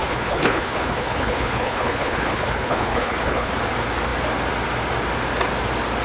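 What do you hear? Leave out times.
Steady hum and hiss of a workroom's background noise, with a few light clicks and taps as fabric strips are handled on the sewing table.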